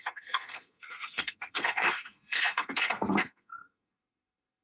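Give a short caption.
Sheets of paper being handled on an art journal page.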